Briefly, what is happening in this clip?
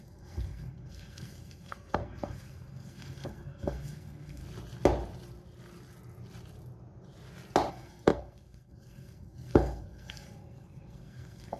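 Hands mixing and kneading a moist shami kabab mixture of shredded chicken and lentils in a ceramic bowl. Soft mixing noise is broken by about a dozen sharp knocks at irregular intervals as the bowl is knocked and jolted about on the stone counter.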